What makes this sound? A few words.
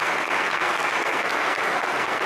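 applause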